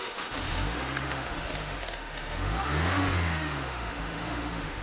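Car engine revving: it starts abruptly, rises to its loudest about three seconds in, then drops back to a steady run.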